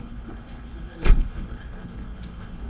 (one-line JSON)
{"title": "濱海公路19號, Xiangshan Dist., Hsinchu City - Late at the convenience store square", "date": "2017-09-21 02:48:00", "description": "Late at the convenience store square, traffic sound, Binaural recordings, Sony PCM D100+ Soundman OKM II", "latitude": "24.82", "longitude": "120.92", "altitude": "4", "timezone": "Asia/Taipei"}